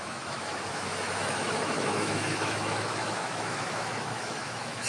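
Street traffic of motorbikes and a box truck going by, its engine noise swelling to a peak about one and a half seconds in and then easing off.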